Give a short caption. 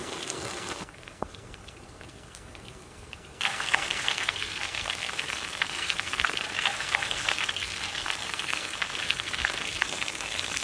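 Hot oil sizzling and bubbling as coated chicken drumsticks deep-fry in a large kadai.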